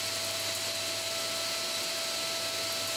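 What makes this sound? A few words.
table saw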